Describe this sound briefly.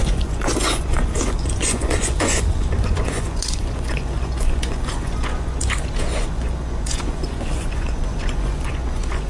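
Close-miked eating of a spicy roast chicken: chewing and biting the meat while it is pulled apart by plastic-gloved hands. Many small clicks throughout.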